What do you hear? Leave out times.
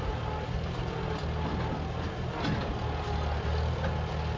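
Small vintage farm tractor's engine running steadily as it tows an implement, with a few short clunks from the hitch and load.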